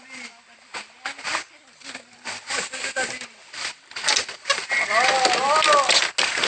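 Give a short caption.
Voices talking and calling out, mixed with water being splashed and sloshed as cattle are bathed in shallow water.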